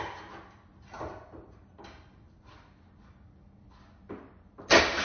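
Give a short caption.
A steel pry bar knocking and cracking against a laminate countertop's edge as it is levered up.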